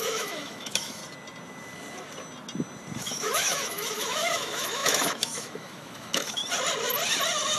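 The electric drive of a scale RC rock crawler, a Holmes Hobbies Torquemaster Sport 540 35-turn brushed motor and its gears, whining in three throttle bursts as the truck climbs over rocks. The pitch rises and falls with the throttle, with quieter pauses in between.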